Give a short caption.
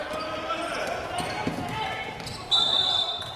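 Players' voices calling out across a large, echoing gymnasium, with a basketball bouncing on the hardwood court in short, sharp knocks.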